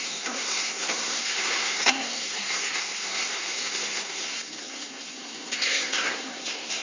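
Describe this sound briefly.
Cut okra sizzling in hot oil in a stainless steel pan as it is stir-fried with a metal spatula. The spatula scrapes and knocks against the pan a few times over the steady sizzle.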